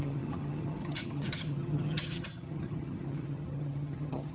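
Small plastic Polly Pocket accessories clicking and tapping against the plastic Megamall playset as they are picked up and set in place, a handful of light clicks in the first two and a half seconds. A steady low hum lies underneath.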